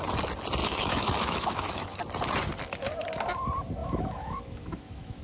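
A rustling, knocking commotion for the first few seconds, then a hen gives one wavering, rising call about three seconds in, followed by a few light clicks as the chickens peck at strawberries.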